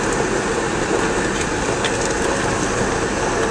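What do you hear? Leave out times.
Steady rumble of vehicle noise with light rattling.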